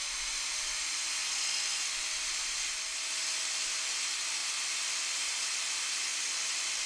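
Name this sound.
angle grinder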